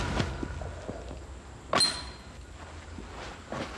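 A single paintball marker shot about two seconds in: one sharp crack with a short glassy clink as it hits a glass bottle target. A few fainter knocks follow near the end.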